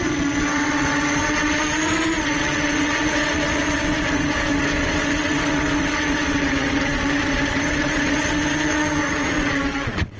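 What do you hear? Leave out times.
Electric motors of a small FPV racing quadcopter, heard through its onboard camera, whining steadily.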